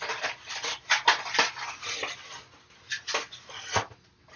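Rummaging in a refrigerator: irregular clinks and knocks of jars and bottles in the door, and the rattle of a plastic egg carton being taken out.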